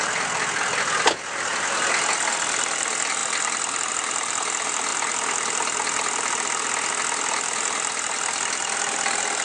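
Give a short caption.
Chevrolet 6.5L V8 diesel engine idling with a fast, light knocking, which the owner takes for a valve or rocker arm needing adjustment.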